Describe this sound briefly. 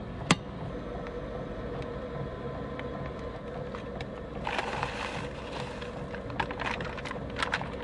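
Kitchen handling sounds over a steady hum.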